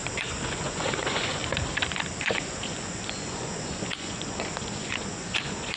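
Footsteps on dry leaves and twigs, a scattering of sharp, irregular crackles, over a faint steady high hum of insects.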